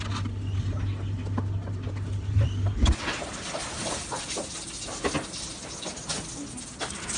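Steady low hum inside a refrigerator, cut off about two and a half seconds in by the door shutting with one loud thump. After that comes a hiss with small crackles, the sizzle of meat skewers grilling.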